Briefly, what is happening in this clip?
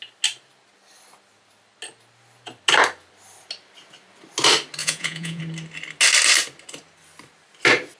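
Workshop assembly noises: metal parts being handled and set against a wooden base.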